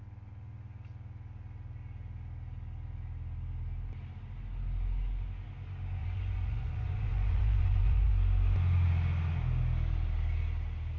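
A deep rumble over a steady low hum. It builds from about a third of the way in, is loudest a little past the middle and then slowly fades.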